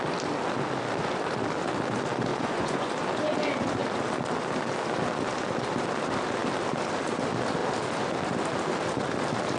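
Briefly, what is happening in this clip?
Steady rain falling, an even hiss with a few sharper drop taps here and there.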